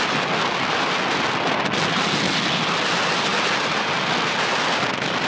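Strong wind buffeting the microphone on the open deck of a moving ferry: a loud, steady rushing noise.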